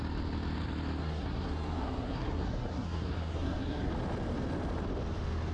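Motorcycle running steadily along a road at speed, a low engine hum under a heavy, even rush of wind on the microphone.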